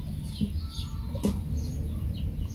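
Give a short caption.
Birds chirping in quick, repeated short calls over a steady low hum.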